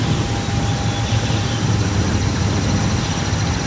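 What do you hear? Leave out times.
Steady low outdoor background rumble with faint birds calling over it.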